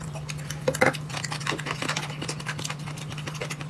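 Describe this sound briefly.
Someone eating.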